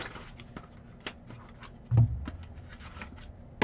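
Trading-card boxes and cards being handled on a table: light rustling, a dull thump about two seconds in, and a sharp knock near the end.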